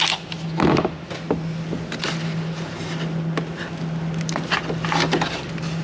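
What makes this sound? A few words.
electric ratchet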